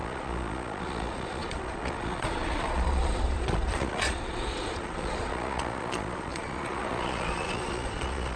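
A few sharp knocks and small clicks from a laptop being handled on a bench mat, the two loudest about two and three and a half seconds in, over a steady low hum.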